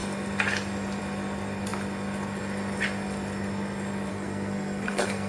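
A steady low hum, with a few faint soft splashes as pieces of raw meat are dropped by hand into a pot of boiling water.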